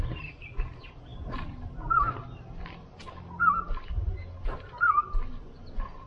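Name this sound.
bird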